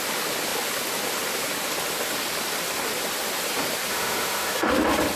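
Steady rushing hiss of running water, with one sharp knock of something hard about four and a half seconds in that rings briefly.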